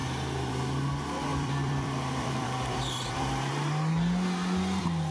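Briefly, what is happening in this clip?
Suzuki Samurai off-roader's engine running hard under steady throttle as it drives through a deep water pit, with water splashing.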